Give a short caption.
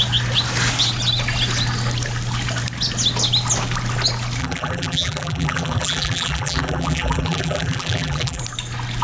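Many small songbirds chirping and calling, with short high chips and twitters throughout, over a steady low hum.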